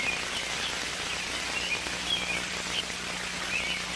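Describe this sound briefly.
A steady, rain-like hiss with faint birds chirping now and then, over a low steady hum.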